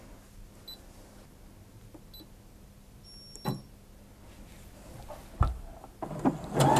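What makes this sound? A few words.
sewing machine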